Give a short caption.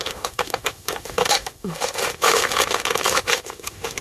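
Snail shells and okra pods being shifted by hand in a metal cooking pot: a run of clicks, clinks and rustles throughout as shells knock together and against the pot.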